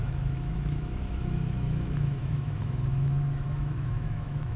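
Steady low rumble of city traffic, with a faint continuous hum above it.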